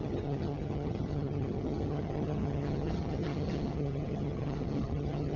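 Train running through a tunnel, heard from aboard: a loud, steady rumble of wheels on rails, with a cluster of sharp clacks about halfway through.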